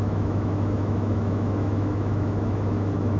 Niederaußem, powerplant - transformer station
hum and buzz of transformer station at powerplant Niederaußem near Cologne